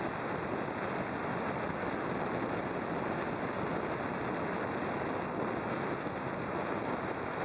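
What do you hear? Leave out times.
Steady rushing noise of airflow and motor picked up by a camera riding on a model airplane in flight, an even hiss with no clear tone.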